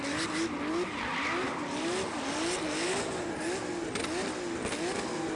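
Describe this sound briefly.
Drift cars sliding in tyre smoke.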